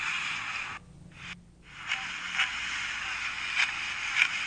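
Grass blades being cut and pushed aside with a tiny hand blade: a scraping, rustling hiss with three sharp snips in the second half.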